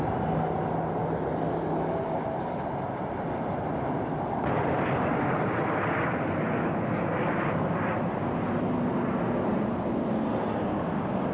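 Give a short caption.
Jet engines of a Southwest Boeing 737 droning steadily as it climbs away after takeoff, a low rumble with a few faint hum tones.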